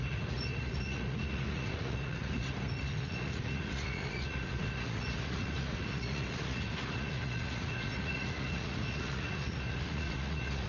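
Double-stack intermodal container train rolling past: a steady low rumble of wheels on rail, with a faint steady high-pitched tone over it.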